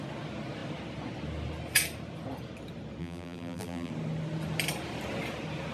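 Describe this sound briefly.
Metal tools or parts clinking as they are handled, over a steady low hum.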